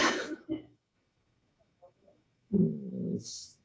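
A person's voice over a video call: a short vocal sound at the start, then a gap of silence, then a low wordless voice sound about three seconds in that ends in a breathy hiss.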